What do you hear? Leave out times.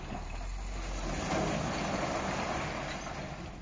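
Foton Auman dump truck's diesel engine running steadily at idle with the bed raised.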